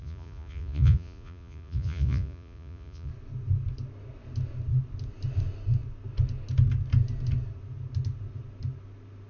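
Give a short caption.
Computer mouse clicks and keyboard key presses, sparse and irregular, over dull low thuds that come and go.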